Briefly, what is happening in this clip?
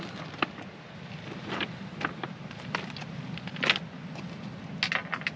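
Wind buffeting the microphone, with scattered sharp clicks and crunches from footsteps on shingle and a fishing rod being handled at a metal tripod rest.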